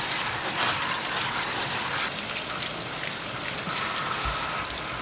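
Kitchen faucet's spray head running steadily, the water splattering over fruit being rinsed in a colander and in the hands.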